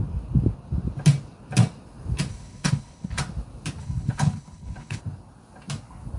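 Great grey owl's talons tapping on the hard base of an upturned plastic bucket as it steps and shifts its feet. There are about nine sharp taps, roughly two a second, each with a dull hollow knock, stopping about five and a half seconds in.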